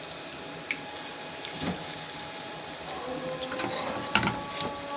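Battered cauliflower and potato pakoras deep-frying in hot oil in a karahi: a steady sizzle with scattered small pops and crackles, and a few sharper clicks about four seconds in.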